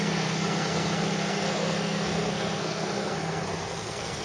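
Car engine running steadily at low revs, a low hum whose pitch drops slightly about three seconds in and fades near the end, with road and traffic noise around it.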